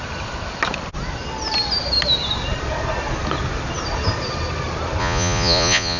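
Outdoor bush ambience: a bird calls twice in a short run of falling high chirps, over a low rumble and a faint, rapid, evenly spaced high insect ticking. Two sharp clicks, about half a second in and near the end, are the loudest sounds.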